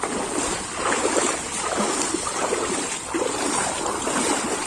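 Several people wading through knee-deep floodwater, the water sloshing and splashing around their legs with each stride.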